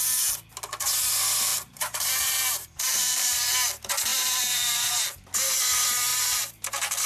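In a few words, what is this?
impact driver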